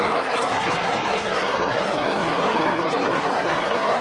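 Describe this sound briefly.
Loud, steady traffic rush from a DAF CF articulated lorry driving along a street, with a faint engine hum under the road and wind noise.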